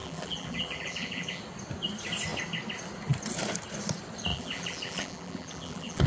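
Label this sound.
wildlife chirping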